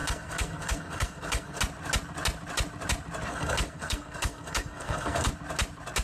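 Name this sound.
stationary engine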